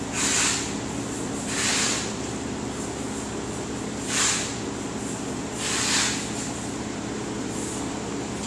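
AIT 7300IJO Sport rotary drum dye-sublimation transfer press running with a steady hum, broken by short hisses at irregular intervals, about every one to two seconds.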